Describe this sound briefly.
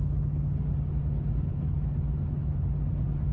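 Ram 1500 pickup cruising at highway speed, heard from inside the cab: steady road and tyre rumble under a constant low engine drone.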